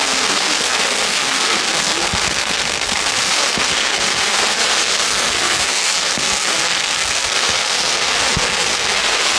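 Fireworks going off: a dense, steady crackling hiss like heavy rain, with scattered short low thumps throughout.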